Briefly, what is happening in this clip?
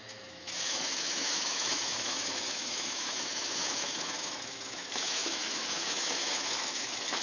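Vacuum cleaner sucking up a pile of crunchy debris.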